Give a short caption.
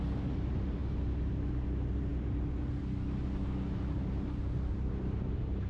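25 hp Mercury four-stroke outboard motor running steadily under way, with water rushing past the hull and wind buffeting the microphone.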